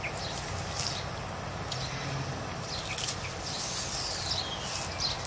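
Rural outdoor ambience: scattered short bird chirps and a high insect buzz that swells about three and a half seconds in, over a steady low rumble.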